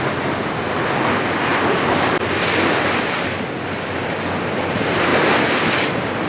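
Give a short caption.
Sea water rushing and splashing past the hull of a moving tour boat.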